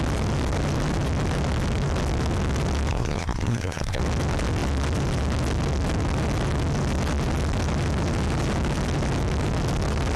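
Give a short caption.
Steady, low boat-engine drone, very loud and unchanging, with a thick noise over it.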